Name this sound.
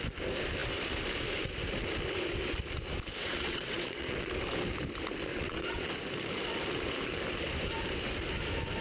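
drift trike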